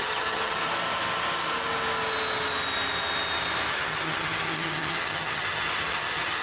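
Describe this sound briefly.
Handheld electric belt sander running steadily.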